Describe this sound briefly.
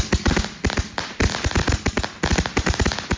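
TROPIC TG380 Gatling Maniax, a 380-shot gatling firework, firing shots in very rapid succession: a dense stream of loud pops and crackling bursts with two brief pauses.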